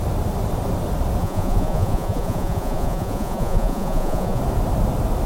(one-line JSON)
{"title": "Dorridge, West Midlands, UK - Garden 24", "date": "2013-08-14 02:00:00", "description": "3 minute recording of my back garden recorded on a Yamaha Pocketrak", "latitude": "52.38", "longitude": "-1.76", "altitude": "129", "timezone": "Europe/London"}